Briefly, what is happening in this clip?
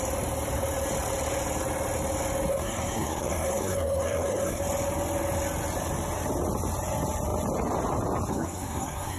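Motorcycle engine running at a steady cruise, mixed with a rush of wind on the microphone.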